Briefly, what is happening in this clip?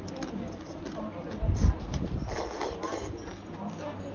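A mouthful of khao soi egg noodles being slurped and chewed close to the microphone, with scattered small clicks.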